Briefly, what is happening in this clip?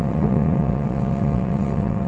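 Meitetsu 2000-series μSKY electric train running at speed, heard from inside the car: a steady rumble of wheels on rail under a steady electric motor whine.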